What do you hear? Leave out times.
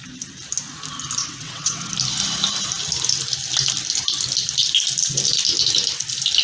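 Hot oil in a kadai sizzling and crackling as masala-coated small brinjals are laid in to shallow-fry, growing louder as more pieces go in.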